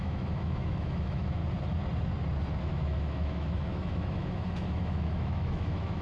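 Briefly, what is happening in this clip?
Scania OmniDekka double-decker bus on the move, heard from its upper deck: a steady low engine drone with road noise.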